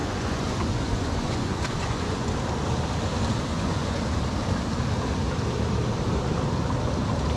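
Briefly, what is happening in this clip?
Mountain stream rushing over rocks: a loud, steady wash of flowing water.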